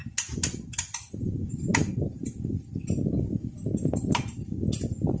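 Scattered light metallic clinks and taps of hand tools and parts being handled on a partly disassembled Honda Wave 125 engine, over a steady low background rumble and a faint steady hum.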